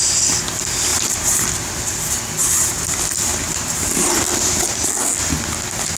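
Handling noise of frozen plastic water bottles and a soft-sided cooler: scattered small clicks, crinkles and light knocks, with a few short rustling scrapes.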